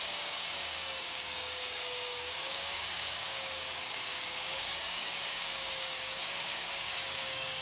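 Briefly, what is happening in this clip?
Electric grinder grinding down a fresh weld on a steel motorcycle gear lever.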